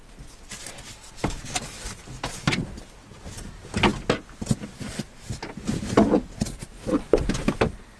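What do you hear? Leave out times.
Bedding being handled: a folding egg-crate foam sleeping mat is opened out and a sleeping bag spread over it, giving bursts of rustling with scattered knocks, thumps and clicks.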